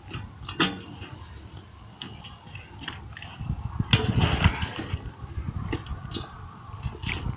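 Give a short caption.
Scattered knocks, thuds and scrapes as a heavy log round is rocked and tipped onto a metal hand truck, over a low, uneven rumble.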